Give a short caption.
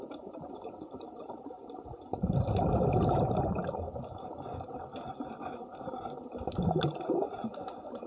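Underwater sound of a diver's breathing regulator.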